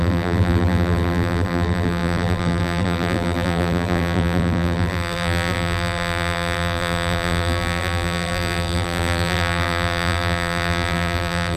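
DJI Phantom quadcopter's motors and propellers whining steadily, heard from a camera mounted on the drone as it descends. The first half carries more rushing noise under the whine; from about halfway through, the pitch wavers up and down as the rotor speeds change.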